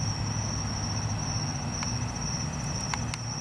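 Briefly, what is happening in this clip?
A car engine idling, with crickets keeping up a steady high trill.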